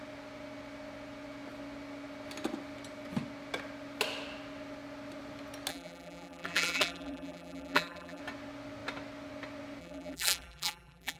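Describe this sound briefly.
Scattered clicks and knocks of metal parts being handled over a steady two-pitch hum.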